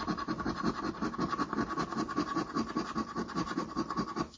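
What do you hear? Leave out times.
A coin scratching the latex coating off a paper scratchcard in fast back-and-forth strokes. It comes in four stretches of scratching with short pauses between.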